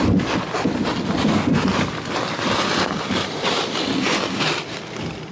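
Camco Rhino plastic waste tote tank pulled on its wheels over dry fallen leaves, with footsteps through the leaves: an irregular rustling with many small clicks and scrapes.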